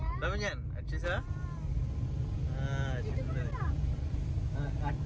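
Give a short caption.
Steady low road and engine rumble inside the cabin of a moving Maruti Suzuki Celerio hatchback, with voices speaking briefly over it several times.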